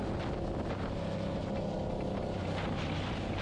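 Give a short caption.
Motorcycle engine running while riding, with wind noise on the microphone.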